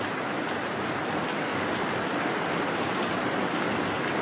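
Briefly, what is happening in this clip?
Steady heavy rain.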